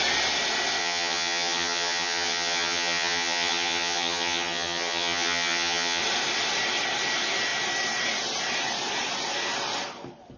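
Handheld hot-air dryer blowing on freshly applied chalk paste to dry it: a loud, steady rush of air with a thin high whine. It switches on just after the start and cuts off about a second before the end.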